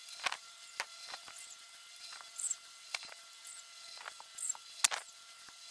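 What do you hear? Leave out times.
Scattered clicks, knocks and brief scrapes of hand work on cut rubber tyre pieces and small parts.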